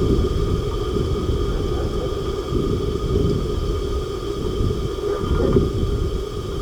Atkočiškės, Lithuania, in empty beer can